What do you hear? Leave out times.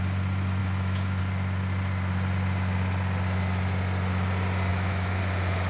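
International 966 tractor's six-cylinder diesel engine running steadily as it pulls a New Holland 650 round baler past, along with the baler's working machinery. It grows louder as it nears.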